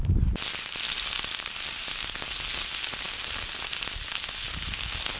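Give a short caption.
Meat and meatballs sizzling on a grill over a campfire.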